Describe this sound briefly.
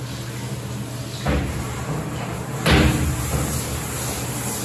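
Knocks and clanks from the hinged steel-framed gate of a self-serve dog wash tub being swung and shut.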